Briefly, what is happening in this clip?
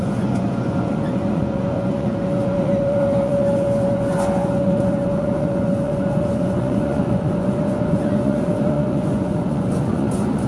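Cabin running noise of a 500 series Shinkansen travelling at speed through a tunnel: a loud, steady rumble.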